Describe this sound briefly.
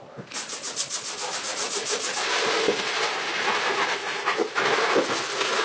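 Abrasive sanding of the pocket bike's bare metal wheel rims: a dense, rough rasping in long stretches.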